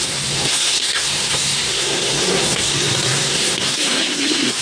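Yellow noodles, prawns and bean sprouts sizzling in a hot steel wok, with a steady hiss and scattered sharp clicks of a metal spatula against the wok.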